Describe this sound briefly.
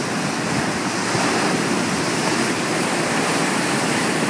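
Wind-driven waves breaking and washing over a rocky shore: a steady rush of surf, with wind buffeting the microphone.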